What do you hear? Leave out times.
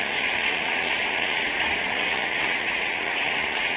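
Audience applauding.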